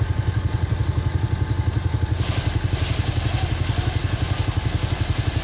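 Heavy machine's diesel engine running steadily with a fast, even pulse. About two and a half seconds in, a hiss joins it.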